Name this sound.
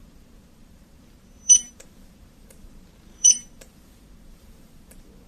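barcode scanner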